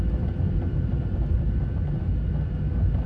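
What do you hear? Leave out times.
Jet airliner taxiing, heard from inside the cabin: a steady low rumble of engines and rolling wheels, with a few faint steady tones from the engines above it.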